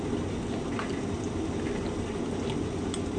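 Pot of soup bubbling steadily as a wooden spoon stirs through the chunky vegetables, with a couple of light knocks of the spoon against the pot.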